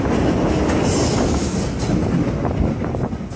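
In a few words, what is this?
train line breaker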